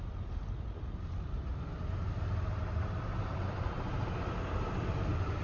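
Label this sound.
air compressor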